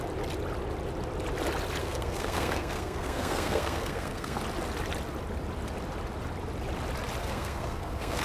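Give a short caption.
Wake waves from a passing container ship washing against the riverbank, coming in surges of splashing water over a steady low rumble.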